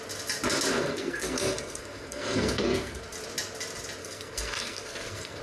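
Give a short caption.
Clatter of kitchen pans and utensils being handled: scattered clicks and knocks.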